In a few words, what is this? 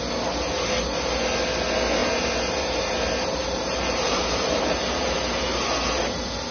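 bench grinder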